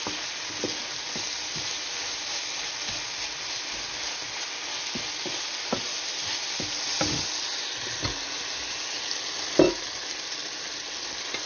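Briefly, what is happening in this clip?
Chopped onion, tomato and green onion sizzling in oil in a frying pan, a steady hiss. A wooden spatula stirs and knocks against the pan.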